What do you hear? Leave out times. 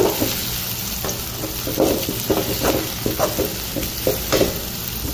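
Onions, tomatoes and garlic sizzling in hot oil in a metal pan, stirred with a metal spatula that scrapes the pan in quick repeated strokes.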